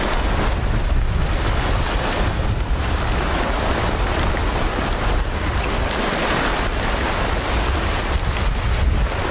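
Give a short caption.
Flash-flood debris flow, a front of mud, water and tangled wood pushing down a dry wash, making a loud steady rushing noise.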